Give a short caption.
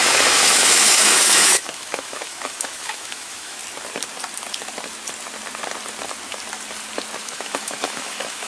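Steady rain falling on a paved road.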